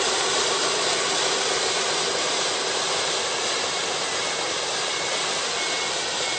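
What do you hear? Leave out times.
Kubota ER470 combine harvester running as it moves off through standing rice. A steady diesel engine and threshing-machine noise grows gradually fainter as it pulls away.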